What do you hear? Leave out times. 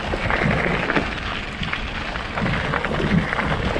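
Wind rushing over the microphone of a camera on a moving bicycle, with tyre and road rumble and small rattles from the bike.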